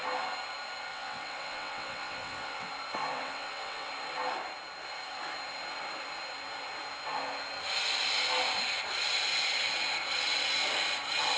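MTH RailKing O scale Blue Comet model steam locomotive running slowly on three-rail track, its sound system giving slow steam chuffs about one every second and a half over a steady hiss. About eight seconds in, the sound gets louder and brighter.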